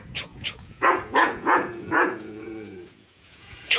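German Shepherd barking repeatedly, a quick run of loud barks followed by a short lull and two more sharp barks near the end.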